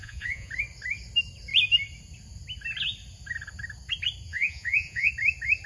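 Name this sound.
songbird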